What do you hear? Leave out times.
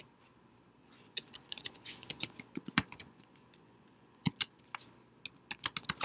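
Computer keyboard typing a search query.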